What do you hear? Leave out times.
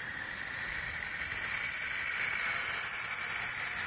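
Tyco Twin Turbo Aero Hopper radio-controlled car's electric motor whining as it drives on asphalt, in two runs. Each run starts with a rising whine and cuts off suddenly.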